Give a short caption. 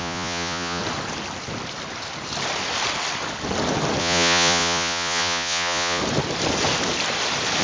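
Strong, gusty wind buffeting the microphone over choppy river waves washing against the bank; the noise swells and eases with each gust.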